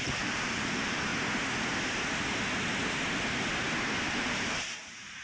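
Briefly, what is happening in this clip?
Small liquid-propellant rocket engine with a converging-diverging bell nozzle, about 100 kg of thrust, firing.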